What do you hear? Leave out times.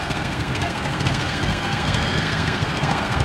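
Motorcycle engines running, mixed with indistinct voices of people nearby.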